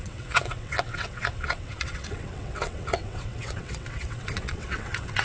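A raccoon eating dry pet kibble from a plastic bowl: irregular crunching and clicking, several small clicks a second.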